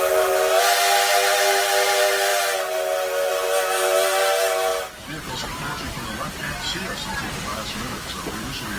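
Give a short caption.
Steam locomotive No. 110's chime whistle sounding several tones at once, blown as two long blasts, one short and one long: the standard grade-crossing signal. After the last blast, the train's running noise continues.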